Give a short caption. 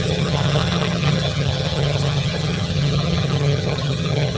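Wheeled excavator's diesel engine running steadily under load while it works the boom to load a dump truck: a constant low hum with a fast low throb underneath.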